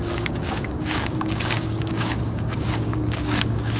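The back of a butter knife scraping scales off a Chinook salmon's side, a series of short scraping strokes at about two a second.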